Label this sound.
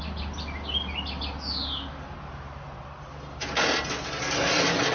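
grill grate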